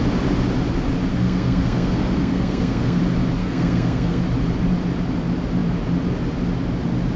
hilltop underneath big antenna array recorded in the wind shadow of a building, wind force S 29km/h
Cerro Sombrero was founded in 1958 as a residential and services centre for the national Petroleum Company (ENAP) in Tierra del Fuego.